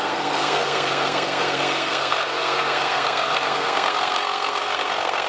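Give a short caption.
Corded electric jigsaw running continuously as it cuts through a board, its motor note shifting in pitch a few times as the blade works through the cut.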